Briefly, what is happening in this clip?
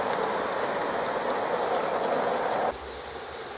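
LGB battery-powered model narrow-gauge trains running on garden railway track.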